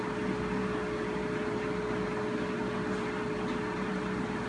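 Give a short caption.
Steady electrical hum: one constant mid-pitched tone over an even hiss.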